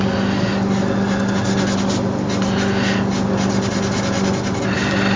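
Black Sharpie permanent marker scratching faintly across textured watercolor paper in short strokes as a small figure's legs are drawn and coloured in, over a steady low hum.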